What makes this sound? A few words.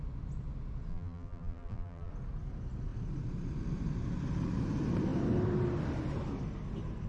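vehicle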